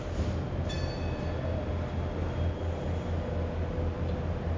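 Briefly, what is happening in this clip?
Kawasaki-built Hong Kong Light Rail car running, heard from on board: a steady low rumble and hum.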